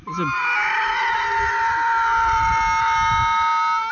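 Sheep giving one long, high, unbroken call, its pitch dipping slightly at the start and then held steady for about four seconds.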